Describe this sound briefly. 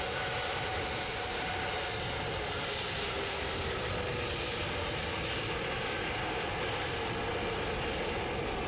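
Boeing 737-800's CFM56-7B jet engines at taxi power as the airliner rolls past, a loud steady jet whine and rush.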